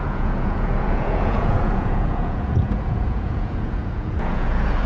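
Car and street traffic noise heard from inside a car: a steady low rumble and hiss, with a single short knock about two and a half seconds in.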